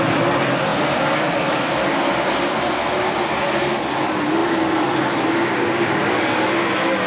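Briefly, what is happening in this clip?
A field of dirt Late Model race cars running at speed around a dirt oval, their V8 engines a loud, continuous din. The engine notes rise and fall as the cars work through the corners and straights.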